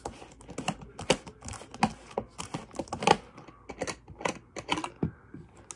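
School supplies clicking and clacking as they are handled and packed: an irregular run of small sharp knocks, a few a second, the loudest about three seconds in, thinning out near the end.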